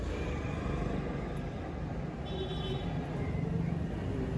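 Roadside traffic noise: a steady rumble of passing vehicles, with a short high tone about two and a half seconds in.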